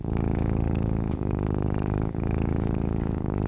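A cat purring, a rapid rumbling pulse with a short break about once a second as it breathes in and out.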